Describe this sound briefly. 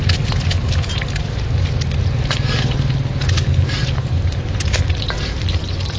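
An egg frying in hot oil in a steel wok, with irregular crackling and spattering as a ladle bastes it, over a steady low rumble.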